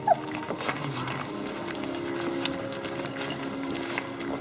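Three-week-old puppies lapping and licking at soft mash in a ceramic dish: a run of small wet clicks and smacks, with a short squeak about a third of a second in.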